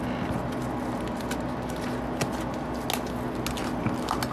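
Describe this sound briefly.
Plastic shrink-wrap on comic books crinkling as they are handled, scattered sharp crackles.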